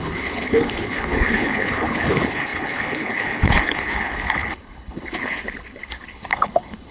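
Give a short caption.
Muffled underwater sound picked up by a GoPro in its waterproof housing: a gurgling wash of water and bubbles.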